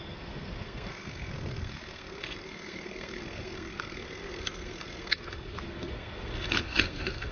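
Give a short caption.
Wind buffeting the microphone and bicycle tyres rumbling over rough, cracked concrete, with scattered sharp clicks and rattles from the bike.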